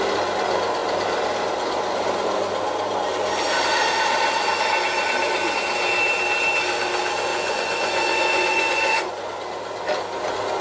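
Japanese 100 V, 280 W three-wheel benchtop woodworking band saw (model SWB-250) running steadily. From about four seconds in, the blade cuts through a strip of wood for about five seconds, adding a brighter rasp and a high whine, then it runs free again. The cut goes very smoothly.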